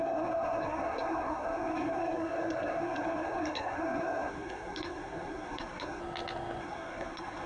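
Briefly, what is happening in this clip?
Underwater sound picked up through a camera's waterproof housing on the seabed.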